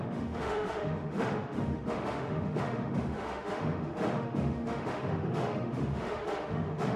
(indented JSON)
{
  "title": "Av. Francia, Valparaíso - Batucada rehearsal in Valparaiso",
  "date": "2015-11-18 17:00:00",
  "description": "On Francia Avenue in Valparaiso, a batucada band is rehearsing inside a hangar... I record them from the entrance of the place.",
  "latitude": "-33.05",
  "longitude": "-71.61",
  "altitude": "84",
  "timezone": "America/Santiago"
}